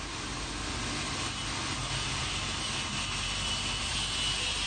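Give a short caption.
Steady mechanical rumble with a hiss running underneath.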